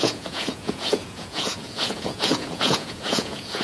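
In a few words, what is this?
dog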